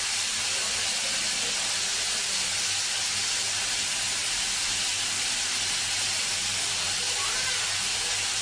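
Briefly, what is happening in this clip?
Marinated lamb chops sizzling steadily in a frying pan over a gas flame, with a steady low hum underneath.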